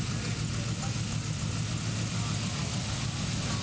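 Hot rod roadster's engine idling with a steady low rumble as it creeps past at walking pace.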